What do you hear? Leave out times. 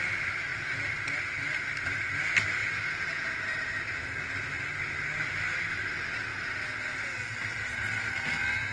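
Snowmobile running along a trail, its engine pitch rising and falling with the throttle.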